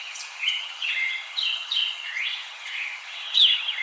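Birds singing: a string of short chirps and whistled notes, a few a second, some sliding down and some rising.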